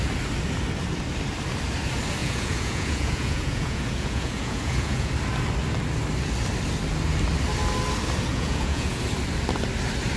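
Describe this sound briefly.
City traffic on a rain-wet road.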